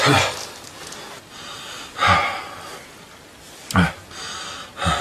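A man gasping and breathing hard: about five ragged, noisy breaths spread over several seconds, the first the loudest. It is the sound of a struggle for breath.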